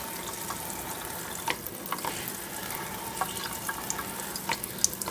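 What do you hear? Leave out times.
Kitchen faucet spray running onto a cylindrical metal-mesh vent filter in the sink: a steady hiss of water, with many scattered sharp ticks and drips throughout.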